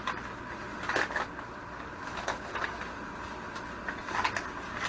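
Packaging rustling and crinkling in the hands as a small keychain item is unwrapped and a padded paper envelope is handled, in short scattered bursts over a steady faint hum.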